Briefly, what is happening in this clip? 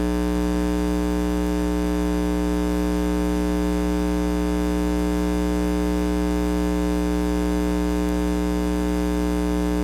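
Steady electrical mains hum: a low buzz that never changes.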